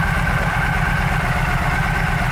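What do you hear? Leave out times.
Yamaha V Star 1300's liquid-cooled V-twin engine idling steadily.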